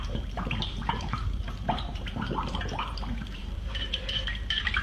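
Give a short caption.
A dog pawing and scooping at the water in its bowl: light splashes and drips that come in spells, with the bowl knocked now and then.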